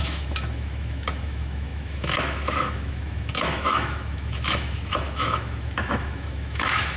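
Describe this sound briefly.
A chef's knife chopping onion on a wooden cutting board.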